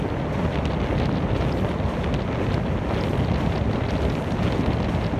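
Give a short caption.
Wind buffeting the microphone over the steady running rumble and rattle of a DEMU train at speed, crossing a steel truss bridge, heard from an open door.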